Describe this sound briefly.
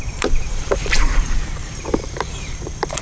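Scattered sharp clicks and taps from handling a baitcasting rod and reel on a boat.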